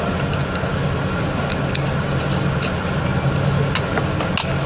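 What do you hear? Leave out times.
A vehicle engine idling steadily, with scattered clicks and knocks over it.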